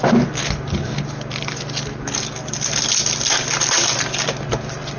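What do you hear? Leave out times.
Plastic shrink wrap and card-pack wrappers crinkling and tearing in irregular bursts, as a sealed trading-card box is unwrapped and its packs are torn open.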